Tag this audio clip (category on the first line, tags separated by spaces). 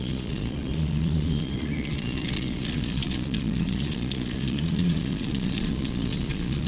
Soundscapes > Nature
Dendrophone phenological-recording artistic-intervention natural-soundscape